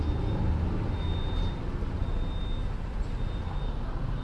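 Honda SH150i scooter's single-cylinder four-stroke engine running steadily while riding through city traffic, a low hum mixed with road and wind noise.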